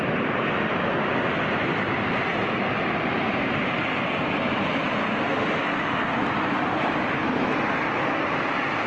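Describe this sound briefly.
Boeing 747-400 jet engines running as the airliner touches down and rolls out along the runway.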